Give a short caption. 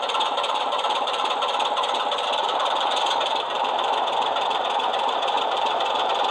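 Recorded Class 25 Sulzer diesel engine sound played by a model Class 24 locomotive's LokSound 5 DCC sound decoder through a small sugarcube speaker, running steadily with no deep bass as the model passes.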